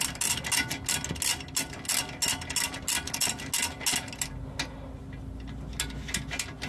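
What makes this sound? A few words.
ratchet wrench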